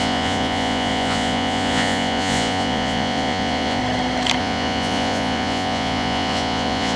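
Steady mechanical hum at a constant pitch, with a few faint clicks, the clearest about four seconds in.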